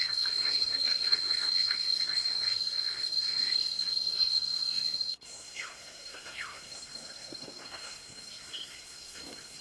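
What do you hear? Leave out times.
Insects trilling in a steady, high, pulsing drone, with birds calling in sweeping whistles.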